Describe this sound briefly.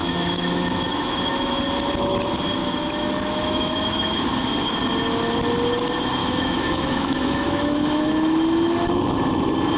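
A Mazak Integrex mill-turn machine turning the face of a spinning flange part under flood coolant: a steady hiss of cutting and coolant spray over the spindle's running whine, whose tones glide slowly up in pitch.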